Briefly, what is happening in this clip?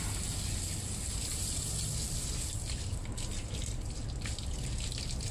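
Water running from a garden hose and splashing onto potted plants and wet ground.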